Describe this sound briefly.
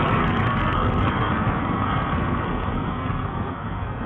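Single-cylinder motorcycles at full speed, with heavy wind rush over the engine on the onboard camera. First a Bajaj Pulsar 220 running steadily near 136 km/h.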